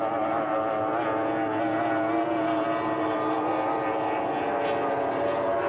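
Racing hydroplane engines running flat out as the boats speed past, a steady high-revving drone whose pitch wavers slightly.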